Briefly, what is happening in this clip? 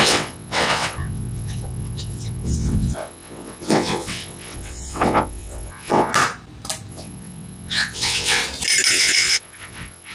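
Kitchen clatter: plastic food containers and bowls being handled and set down on a counter, a string of separate sharp clunks and clicks.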